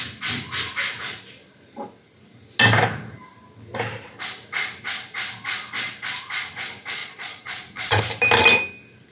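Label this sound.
scraping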